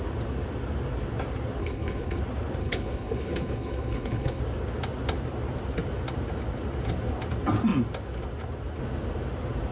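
Small clicks and ticks of a hand screwdriver working screws out of a cassette deck's circuit board and metal chassis, with one brief louder clunk about seven and a half seconds in, over a steady low hum.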